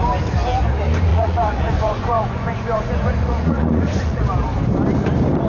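Outdoor ambience of faint, indistinct voices over a low steady hum that fades about half a second in. Wind buffets the microphone in the second half.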